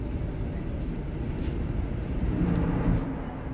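Steady low rumble of road and engine noise inside a double-decker bus travelling at highway speed, swelling briefly with a low hum about two and a half seconds in.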